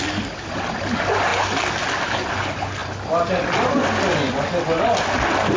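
Swimmers moving and splashing in a swimming pool, with children's voices calling out in the second half.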